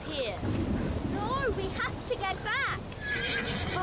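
Horses whinnying several times, high arching calls with a quavering tail, over the steady noise of storm wind and rain.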